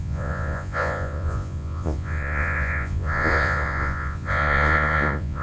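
A person's slow, steady breathing close to the microphone: soft in-and-out breaths just under a second each, getting louder about halfway through.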